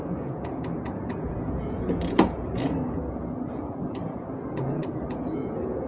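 Three-reel slot machine spinning amid steady casino background noise, with scattered sharp clicks and one loud knock about two seconds in.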